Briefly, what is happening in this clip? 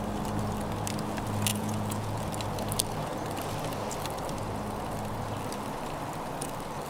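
Fire crackling in an outdoor fire pit: a steady hiss with frequent sharp pops, over a low hum that drops away late on.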